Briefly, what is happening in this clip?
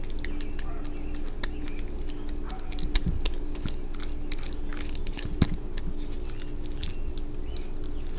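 Rubber spatula spreading a thick, wet shredded-chicken mixture in a baking pan.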